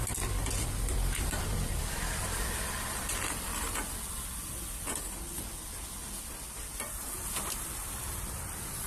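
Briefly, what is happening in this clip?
Batter fritter sizzling in hot mustard oil in a black iron kadai, a steady frying hiss, with a steel spatula clinking against the pan several times.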